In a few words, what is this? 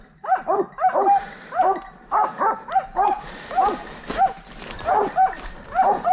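hound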